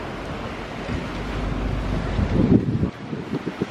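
Wind buffeting the microphone of a handheld camera carried while walking, a low rumble that falls away about three seconds in, followed by a few short knocks.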